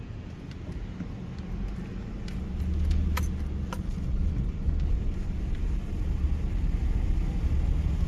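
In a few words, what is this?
car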